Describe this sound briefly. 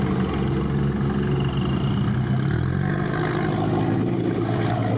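Off-road vehicle's engine running steadily under load while wading through a muddy ford, heard from inside the cab.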